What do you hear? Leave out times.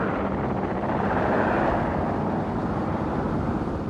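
Twin-engined propeller bomber taking off at full power.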